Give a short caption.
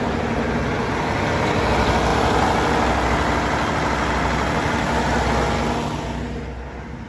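Perkins 2306 six-cylinder turbocharged diesel engine of an F.G. Wilson P400E1 generator set running at a steady speed.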